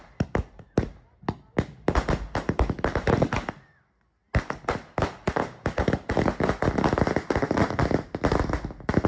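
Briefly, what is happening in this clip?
A long string of firecrackers going off.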